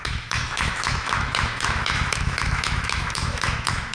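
Audience applauding, with one set of hands clapping loudly and evenly, about four claps a second, above the general clapping.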